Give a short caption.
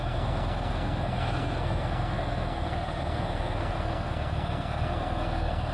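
Heavy truck engine running steadily at a low, even rumble.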